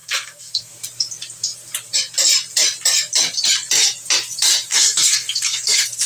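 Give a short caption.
Metal spatula scraping and clinking against an aluminium wok as aromatics sauté in oil.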